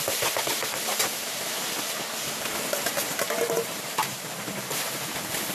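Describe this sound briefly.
Eggplant and corned beef frying in a steel wok on a gas burner: a steady sizzle with frequent clicks and scrapes of a spatula stirring against the metal pan.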